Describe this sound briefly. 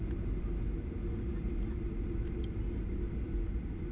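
Steady low rumble inside the cabin of a Boeing 737-800 taxiing after landing, its CFM56 engines at taxi idle.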